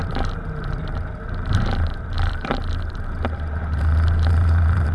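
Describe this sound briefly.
Yamaha R3's parallel-twin engine riding along.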